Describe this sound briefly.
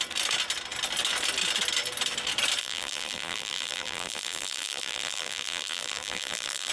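Steel-framed two-wheeled deer cart rattling continuously as it is pulled along a road shoulder, its metal frame clattering over the rough surface.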